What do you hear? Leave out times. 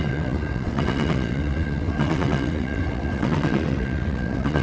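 Freight train container wagons rolling past close by: a steady heavy rumble of wheels on rail.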